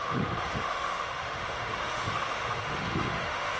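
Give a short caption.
Kubota M6040SU tractor's diesel engine running steadily under load, pulling a disc plough through dry soil.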